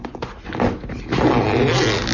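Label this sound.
bag zipper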